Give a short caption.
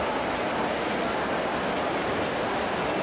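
Steady rushing water noise of swimmers splashing through butterfly strokes in a race.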